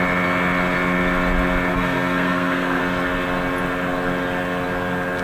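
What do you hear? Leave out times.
Scattered knocks and water sloshing around a small wooden boat.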